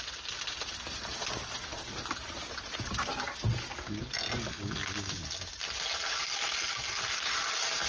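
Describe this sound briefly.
Slices of pork fat sizzling in a frying pan over charcoal, with scattered crackling pops as the fat renders into grease. The sizzle grows louder in the later part.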